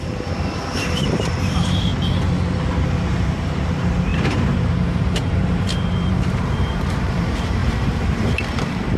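Heavy diesel lorry engine running steadily with a low drone, with a few faint short high beeps over it.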